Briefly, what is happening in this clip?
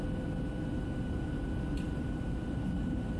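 Steady in-cabin noise of a Boeing 737-700 climbing after takeoff: a dense rumble of airflow and CFM56-7B engines.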